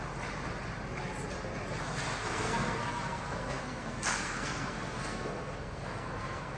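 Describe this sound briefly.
Ice hockey game ambience in a rink: a steady arena hum with skate blades scraping the ice and a few sharper scrapes or knocks from play.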